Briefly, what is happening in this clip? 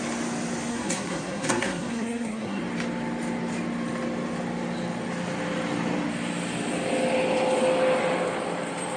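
Taipei Metro train running, heard from inside the car.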